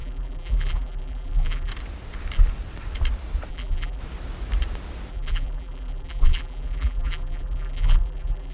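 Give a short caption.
An airsoft player moving over dry, stony ground: scattered clicks and soft knocks from his gear, his replica rifle and his footsteps, picked up by a body-worn camera.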